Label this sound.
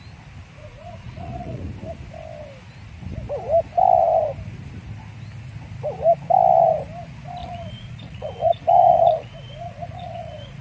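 dove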